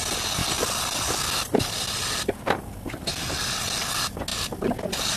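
Powder coat gun blowing powder with a hiss of compressed air, hot-flocking preheated glass jars. The hiss stops briefly about two seconds in and again about four seconds in, with a few light knocks.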